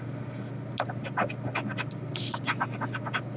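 Scratch-off lottery ticket being scratched, the coating scraped off the card in short, faint, irregular strokes, a few a second.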